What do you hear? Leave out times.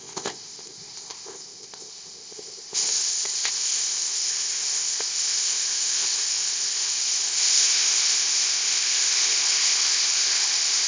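Onions in oil in a wok sizzle quietly with a few light clicks.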